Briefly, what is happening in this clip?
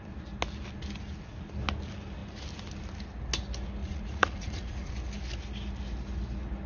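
Hands picking tender island aster shoots.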